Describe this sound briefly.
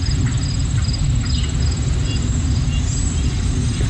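Insects chirping in a garden.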